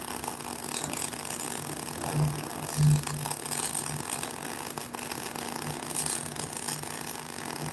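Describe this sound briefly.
MIG welding arc with CO2 shielding gas running continuously as a bead is laid on a steel reinforcement plate on a truck's rear axle housing: a steady high hiss that swells and dips without break.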